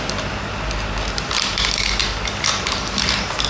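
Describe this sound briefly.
Scattered clicks and rustles as over-ear headphones and their cable are handled and put on.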